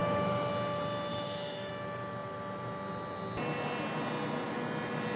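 Spindle moulder (shaper) with a V-groove glue-joint cutter head running at speed and cutting along a board's edge: a steady high whine over cutting noise. The sound shifts in level and tone about three and a half seconds in.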